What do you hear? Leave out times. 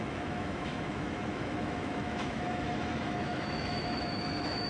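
A train running on the line, its noise slowly growing louder, with a couple of sharp clicks.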